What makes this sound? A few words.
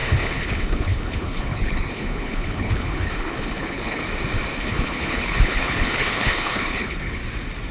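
surf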